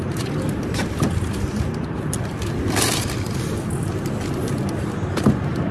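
Plastic rubbish bag rustling and small things being handled as litter is cleared from a car's back seat, with a few light clicks and one sharp knock about five and a half seconds in.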